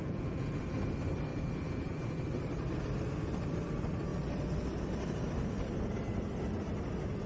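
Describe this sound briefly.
2018 Honda Africa Twin Adventure Sports' 998 cc parallel-twin engine running steadily under way.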